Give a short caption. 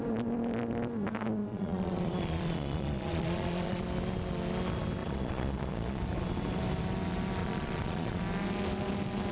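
DJI Phantom 2 quadcopter's electric motors and propellers droning steadily, heard from the camera on board.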